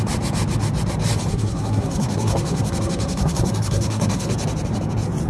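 Colored pencil scratching across a paper workbook page in rapid back-and-forth shading strokes, several a second, as squares of a grid are colored in.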